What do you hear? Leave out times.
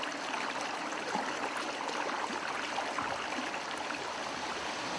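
A mountain torrent rushing, a steady, even sound of flowing water.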